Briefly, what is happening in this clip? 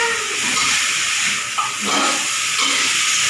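Salted squid, squash and petai sizzling and steaming in a wok on a gas burner, with a spatula scraping and knocking against the pan again and again as the food is stirred.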